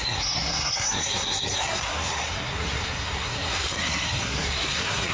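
Shallow creek water running steadily over a rocky bed, with a steady low rumble on the microphone.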